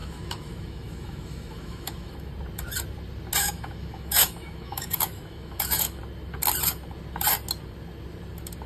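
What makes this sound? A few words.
screwdriver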